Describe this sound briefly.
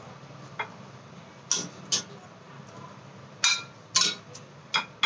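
Silicone pastry brush dabbing thick masala paste in a glass dish, knocking against the glass.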